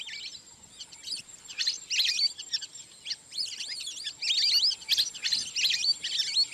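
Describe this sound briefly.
Wild ducks calling.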